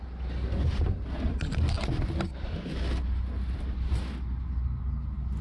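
Rustling and knocking from the trunk's carpeted floor board and trim being handled, heaviest in the first three seconds with one more rustle about four seconds in, over a steady low rumble.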